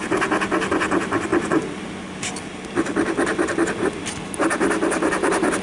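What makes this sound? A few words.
scratch-off ticket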